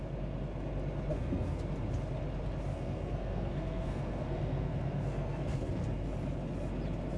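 Semi-truck's diesel engine and tyre noise heard from inside the cab while cruising down the highway: a steady low drone that grows slightly louder after about a second.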